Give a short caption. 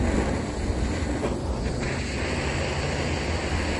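Handheld gas torch burning with a steady hiss while it heats a copper cable lug for soldering.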